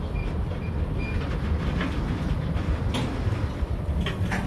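Freight train tank cars rolling slowly along the track, a steady low rumble of wheels on rail. A few short, sharp metallic clanks and squeaks cut through it, the loudest about three seconds in and two more near the end.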